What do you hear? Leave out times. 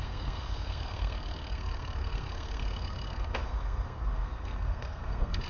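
Bicycle riding: wind rumble on the microphone and rolling noise.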